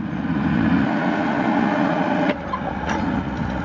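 Tracked hydraulic excavator's engine running steadily, its sound changing abruptly and dropping slightly about two and a half seconds in.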